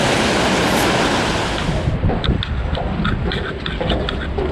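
Water rushing steadily over a dam spillway; about two seconds in it cuts off, giving way to footsteps on a footbridge deck with light clicks and knocks and wind rumbling on the microphone.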